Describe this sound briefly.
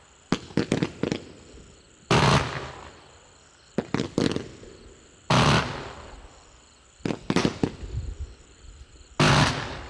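A 100-shot low-noise firework cake with gold comets and gold waterfalls firing in pulses.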